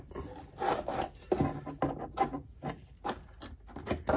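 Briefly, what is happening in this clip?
Small metal clicks and clinks of hand tools and screws as the ignition stator plate is unbolted and taken off a KTM SX 85 two-stroke engine's crankcase.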